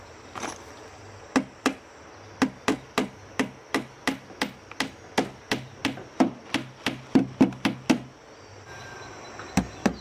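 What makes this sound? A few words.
hammer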